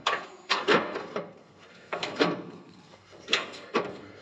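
Steel clamp and hook pieces knocking and clinking against the slotted steel drum of a cutting rotor as they are fitted into its slots by hand: a string of sharp, irregularly spaced metal knocks.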